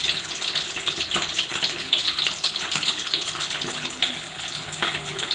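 Bata fish frying in hot mustard oil in a karahi: a steady sizzle with frequent small crackles and pops.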